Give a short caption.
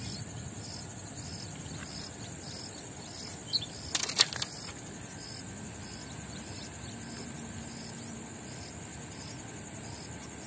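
Insects chirring steadily in a high, thin tone.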